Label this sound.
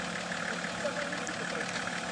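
car engine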